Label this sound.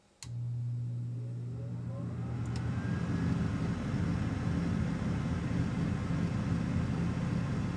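gas furnace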